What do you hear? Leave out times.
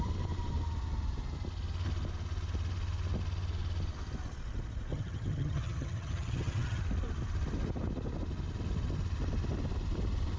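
Kawasaki Versys-X 300's parallel-twin engine running at highway speed under heavy wind noise.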